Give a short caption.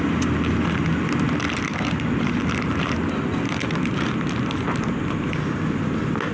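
Steady low background rumble with scattered small clicks and ticks.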